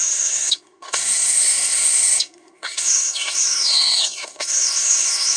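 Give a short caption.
Right-angle air grinder with a small disc grinding steel in five short runs, its high whine wavering as the disc bites, with brief pauses between.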